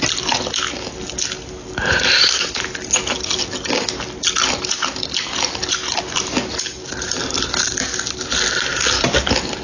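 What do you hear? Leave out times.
A person gnawing and chewing spiced chicken feet close to the microphone, with many short bites, crunches and mouth clicks in quick succession.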